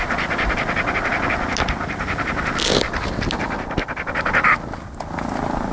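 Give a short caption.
Belgian Tervueren dog panting steadily close by.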